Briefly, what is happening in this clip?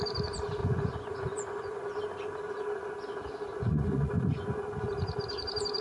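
Outdoor field ambience with a steady hum from an unseen distant source.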